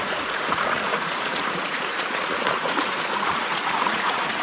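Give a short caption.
Creek water running, a steady rushing and gurgling flow with no break.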